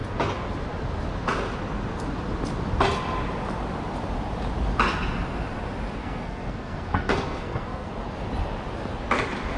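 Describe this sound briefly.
Street traffic: a steady low rumble of passing vehicles.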